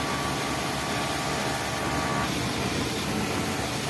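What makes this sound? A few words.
sewing machine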